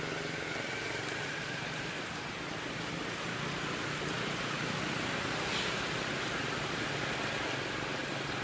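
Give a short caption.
Outdoor background of indistinct voices and a steady wash of road traffic noise.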